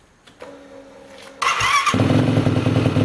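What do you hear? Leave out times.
2010 Yamaha YFZ450R quad's single-cylinder four-stroke engine being started.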